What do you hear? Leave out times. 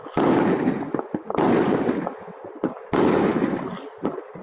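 New Year fireworks going off across a city: a dense, continuous barrage of sharp bangs and crackling, many explosions overlapping with hardly a pause.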